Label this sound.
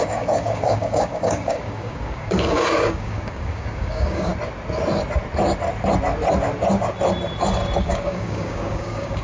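scissors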